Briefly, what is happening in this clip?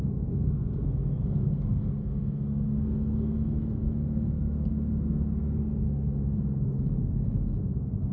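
A road vehicle driving along, heard as a steady low engine hum with road rumble, its engine note swelling and easing slowly.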